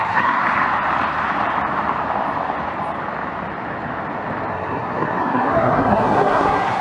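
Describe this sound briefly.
Mid-engine Chevrolet Corvette prototype's V8 accelerating hard through the gears, its pitch climbing and dropping back at each upshift.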